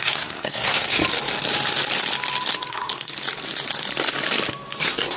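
A thin clear plastic bag full of powder crinkling as it is squeezed and handled, with a brief pause near the end.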